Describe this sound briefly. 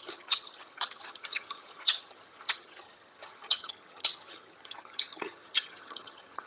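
Close-miked eating by hand.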